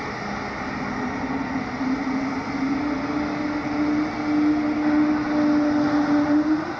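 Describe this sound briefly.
Embraer E190-E2 jet airliner's geared turbofan engines running steadily while the aircraft taxis.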